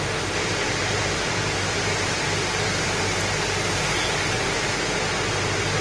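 Truck's diesel engine running under way with road and wind noise, heard from inside the cab as a steady low drone.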